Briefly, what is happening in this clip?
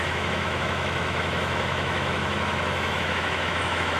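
Diesel dump truck engine running at low revs.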